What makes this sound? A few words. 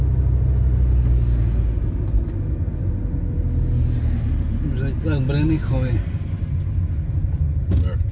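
car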